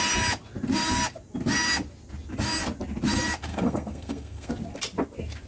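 Cordless electric screwdriver whirring in about five short bursts, driving out screws to take off the refrigerator's condenser cover, followed by a few quieter clicks and rattles.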